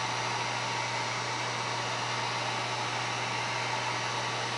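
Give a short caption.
Handheld electric heat gun running steadily, blowing hot air onto a wet resin pour: an even rush of air over a constant low motor hum.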